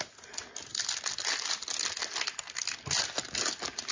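Shiny plastic wrapper of a hockey card pack crinkling and tearing as it is ripped open by hand, a dense crackle that is loudest about three seconds in.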